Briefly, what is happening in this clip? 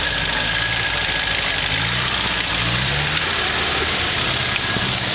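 An off-road UMM 4x4's engine running hard and revving up and down as the vehicle crawls and climbs through rough ground, with a few sharp cracks along the way.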